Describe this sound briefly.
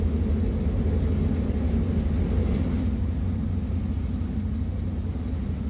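Ferry's engines running at cruising speed, a steady low drone, with the rush of the churning wake behind the vessel.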